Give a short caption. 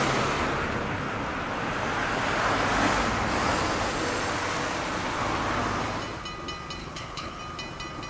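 Historic electric trams running past amid road traffic, the noise swelling and fading as vehicles pass.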